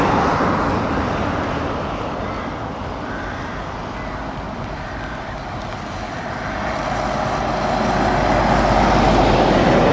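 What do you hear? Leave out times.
Scania lorries driving past one after another on a wet road: diesel engines running and tyres hissing on the wet tarmac.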